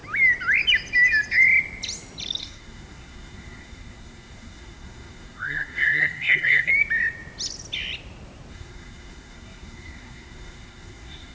La Grande Serve, La Chabanne - peaceful birds singing
a moment of tranquility. hissing trees and singing birds announcing sunset. theres also a dog and a horse nearby.